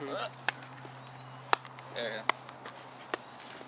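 A hacky sack being kicked around: a few sharp taps at irregular intervals, roughly a second apart, the loudest about halfway through, with short snatches of voices between them.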